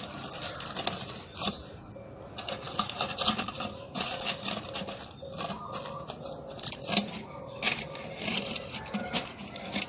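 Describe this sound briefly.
Aluminium foil crinkling and crackling in uneven bursts as it is pressed and crimped by hand over the mouth of a firework mortar tube, sealing it against moisture.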